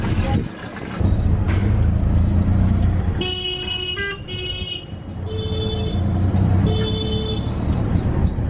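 Auto-rickshaw engine running with a steady low drone amid street traffic, while vehicle horns honk four times: a blast a little over three seconds in, a short toot right after, then two longer honks in the middle.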